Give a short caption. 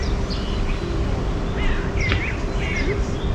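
Outdoor ambience: small birds chirping in short scattered calls over a steady low rumble.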